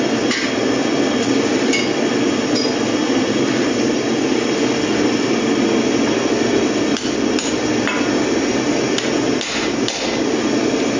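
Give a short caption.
Blacksmith's hand hammer striking a chisel into a glowing steel bar on the anvil.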